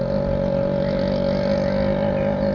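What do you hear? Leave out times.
A small engine running steadily at an even pitch.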